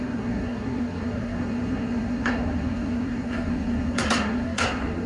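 Home AC condenser unit running with its newly replaced condenser fan motor spinning and moving a lot of air: a steady hum over a low rush. A few short sharp clicks sound over it, one about halfway and three near the end.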